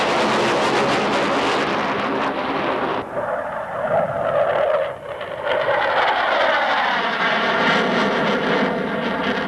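Saab 35 Draken jet fighter's single turbojet engine running loud as the aircraft flies its display pass and pulls up into a climb. Its pitch falls in the second half as it goes past.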